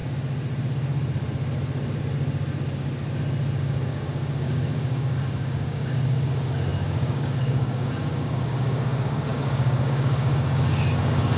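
Low, steady engine rumble that grows slightly louder over the seconds.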